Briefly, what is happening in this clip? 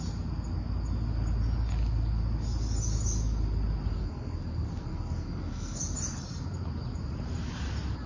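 Outdoor ambience: scattered small-bird chirps over a steady, high insect drone.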